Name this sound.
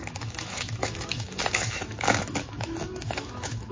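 card pack wrapper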